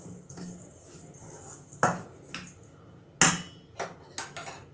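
Steel spoon clinking and scraping against a stainless steel bowl while stirring a crumbly ground peanut and jaggery mixture. There are several sharp clinks, the loudest about three and a half seconds in.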